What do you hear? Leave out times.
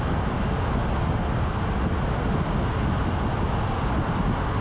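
Steady road noise of a car driving, the rumble of tyres and wind with no changes or distinct events.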